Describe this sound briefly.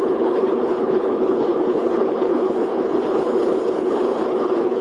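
Steady road noise inside a car cruising at motorway speed: an even drone of tyres and engine, strongest in a low hum, picked up by a camcorder's microphone on the dashboard.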